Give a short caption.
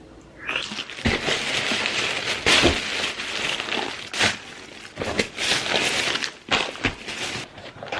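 Paper and plastic takeout packaging crinkling and crackling as a burger order is unwrapped.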